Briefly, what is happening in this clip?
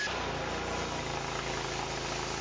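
Engine on a drain-jetter truck running steadily.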